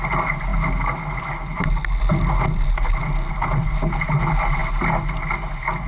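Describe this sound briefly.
Water rushing and splashing along a racing outrigger canoe's hull and outrigger float as the crew paddles hard, with irregular splashes and knocks from the paddle strokes and a low rumble of wind on the microphone.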